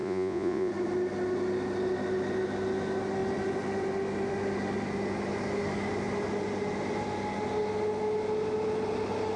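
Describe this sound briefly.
Electric multiple unit's traction motors whining from inside the carriage, the whine rising steadily in pitch as the train accelerates, over the rumble of the train running on the track.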